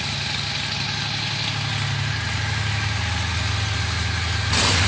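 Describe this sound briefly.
2013 Harley-Davidson Fat Bob's 103-cubic-inch V-twin on its bone-stock exhaust, idling just after a cold start at about 25 °F, having sat unstarted for three to four weeks.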